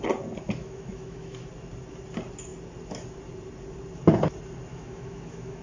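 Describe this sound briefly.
Kitchen handling sounds at a cooker on a gas stove.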